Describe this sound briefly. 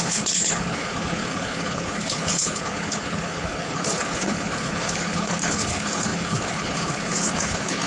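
Used oil draining in a stream from the oil pan of a Chevrolet 350 V8 into a drain pan, over a steady low hum.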